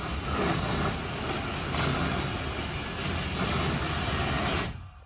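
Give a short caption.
Film-trailer soundtrack through cinema speakers: a dense rumble of a speeding truck engine and explosions.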